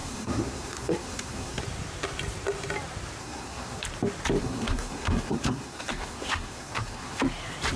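Wooden pestle pounding fresh chillies, shallots and garlic in an earthenware mortar. A few scattered knocks, then from about four seconds in a steady run of sharp strikes, about two to three a second.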